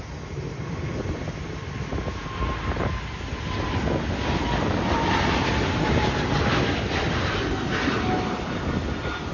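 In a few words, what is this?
jet airliner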